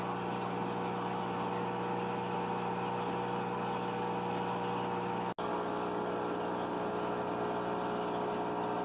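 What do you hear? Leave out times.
Aquarium air pump running with a steady electric hum, and water bubbling where the air stones break the surface of the fish tub.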